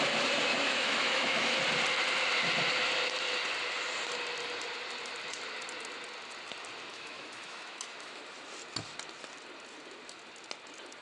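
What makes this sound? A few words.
electric train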